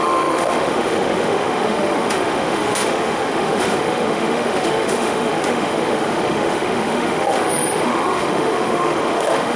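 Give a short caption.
London Underground Central line train (1992 stock) running along the track, heard from inside the carriage as a steady rumble of wheels on rail.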